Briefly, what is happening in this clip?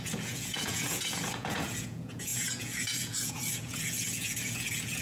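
A metal utensil stirring and scraping a thick, dark-browned flour roux around a skillet, in irregular strokes with small taps against the pan.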